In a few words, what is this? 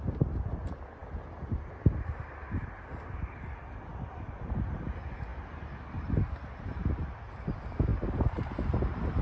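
wind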